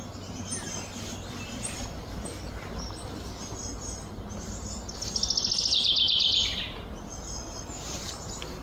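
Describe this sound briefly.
Birds chirping and calling over a steady low background hum.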